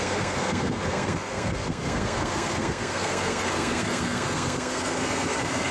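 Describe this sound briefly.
A tractor's six-cylinder diesel pulling an eight-row potato planter through the field: a steady engine drone under a loud, constant metallic clatter and rattle from the planter.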